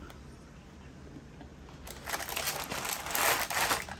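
Food packaging crinkling as it is handled and opened, starting about two seconds in and lasting about two seconds.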